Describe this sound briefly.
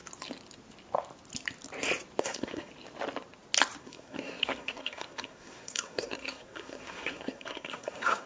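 Eating cheesy poutine (gravy-soaked fries with melted cheese) off a fork: chewing and wet mouth sounds, with many irregular small clicks.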